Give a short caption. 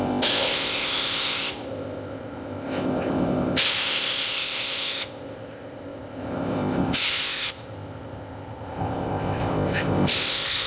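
Stone-guard underbody coating being sprayed in on-off bursts of hissing.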